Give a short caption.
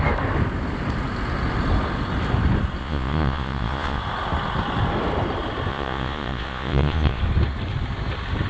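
John Deere self-propelled crop sprayer's diesel engine running as the machine drives across the field.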